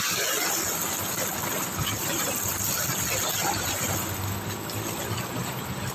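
Small sea waves lapping and trickling against shoreline rocks, with a louder wash at the very start and then a steady, gentle wash.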